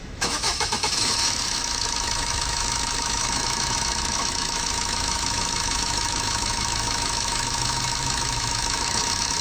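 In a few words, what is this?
car engine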